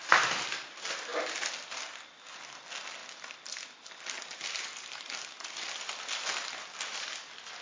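Clear plastic zip bag holding a coiled fiber optic patch cord crinkling in irregular rustles as it is picked up and handled, with one sharp knock about a third of a second in.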